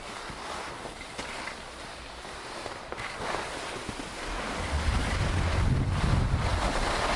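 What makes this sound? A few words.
wind noise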